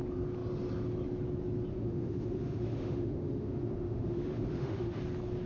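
Steady low rumble with a constant mid-pitched hum: unchanging room background noise from a machine or sound system, with no speech.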